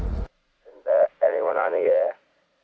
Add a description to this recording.
compilation from various sounds, related to or important for the maps project